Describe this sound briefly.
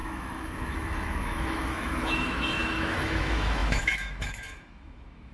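A car passing close by.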